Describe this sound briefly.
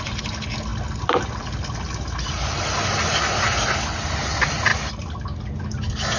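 Carburetor parts being swished and rinsed in old gasoline.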